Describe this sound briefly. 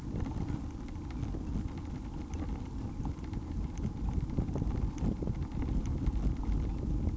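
Wind buffeting the microphone of a camera riding along on a moving bicycle, over the low rumble of the bike rolling on the street. A few short knocks from bumps in the road.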